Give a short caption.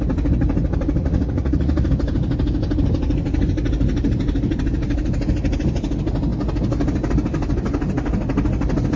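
Steam cog-railway locomotive of the Brienz Rothorn Bahn working, heard from a carriage it pushes: a steady, continuous rumble of the engine's exhaust, rack gearing and wheels on the rails.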